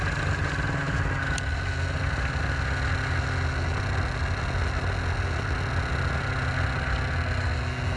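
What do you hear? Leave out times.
Engine of a Praga Baby single-seater racing car running hard at speed, heard from on board.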